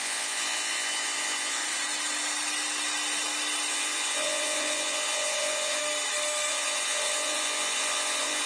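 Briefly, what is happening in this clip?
CNC wood lathe turning a wooden blank, its cutting knives shaving the spinning wood: a loud, steady rush of cutting noise with a high motor whine and a lower hum that comes and goes.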